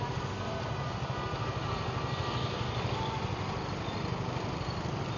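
Small motor-scooter engines running steadily as several scooters ride past one after another.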